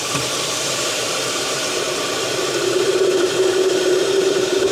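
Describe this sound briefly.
Water being heated, a steady hiss with a faint hum underneath.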